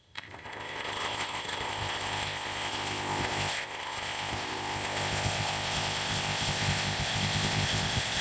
Engine Rev
A very cool revving sound that could be a car, a machine, a chainsaw, or whatever your heart wants it to be!
rev, cool, electric, revving, vehichle, motor, car